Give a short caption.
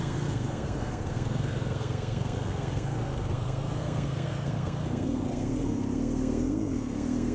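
Dirt bike engine running as the bike is ridden along a trail, revving up and down again and again.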